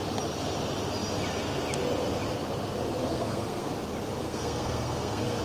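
Steady low rumble of background noise with a faint hum underneath, even in level throughout.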